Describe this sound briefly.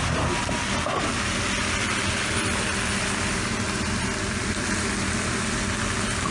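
Corned beef and cabbage filling sizzling steadily in a hot frying pan.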